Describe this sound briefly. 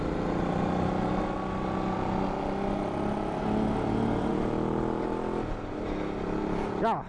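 Aprilia RS 125's single-cylinder four-stroke engine pulling away from a standstill.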